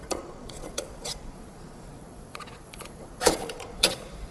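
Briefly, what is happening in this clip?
Irregular metallic clicks and clinks as the steel grid of a grid-type shaft coupling is pried and worked out with a screwdriver.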